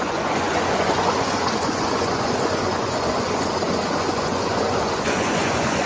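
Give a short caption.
Mountain stream running steadily.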